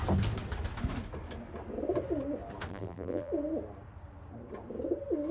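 A domestic pigeon cock cooing over and over, about three coo phrases a second and a half apart. A thump near the start.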